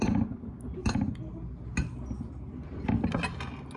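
Metal fork clinking and scraping against a plate of noodles, in four short clusters about a second apart.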